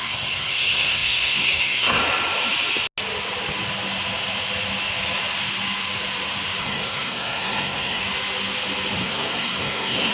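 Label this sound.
ambient noise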